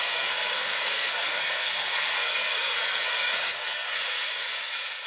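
Steam locomotive blowing off steam: a loud, steady hiss with no chuffing rhythm, dipping briefly past the middle and fading near the end.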